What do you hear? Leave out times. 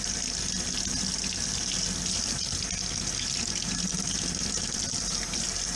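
Tap water running steadily from a kitchen faucet into a stainless steel sink, splashing over hands rinsing a piece of raw meat under the stream.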